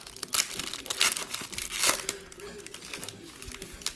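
Foil wrapper of an Illusions basketball card pack crinkling as it is torn open and pulled apart by hand: an irregular run of crackly rustles, loudest about half a second, a second and two seconds in.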